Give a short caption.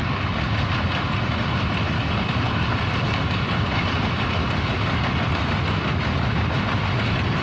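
Electric locomotive hauling a freight train of open wagons as it approaches and grows steadily louder. The wheels run on the rails, with a high whine of several steady tones above them.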